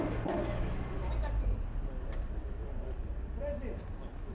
Krishna walk
two krishna guys are walking on the street make sound of drum and bell
21 May 2011, ~14:00